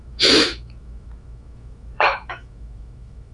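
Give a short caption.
A man's forceful breaths during dumbbell bench press reps: a short breath out, a brief sharp sound.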